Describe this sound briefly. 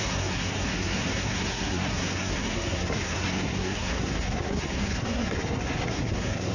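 Wind buffeting the microphone aboard a moving outrigger boat on choppy water, with the low steady drone of the boat's engine underneath.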